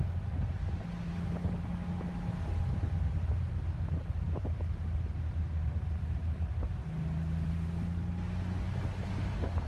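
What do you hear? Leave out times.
1981 Porsche 911SC's air-cooled 3.0-litre flat-six engine, heard from inside the cabin while driving on the road. The engine note steps up and down with throttle and gear changes.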